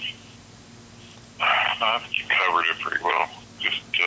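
A voice coming through a mobile phone's speaker held up to a microphone. The speech sounds thin and narrow like telephone audio, with a few short phrases in the second half after a quiet start.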